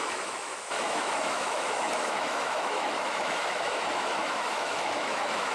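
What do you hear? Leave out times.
Keikyu electric commuter trains passing close by, a steady loud rolling of steel wheels on the rails.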